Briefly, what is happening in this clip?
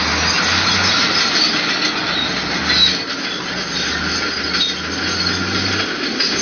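Crawler bulldozer working: the engine running under a steady din of steel tracks squealing and grinding.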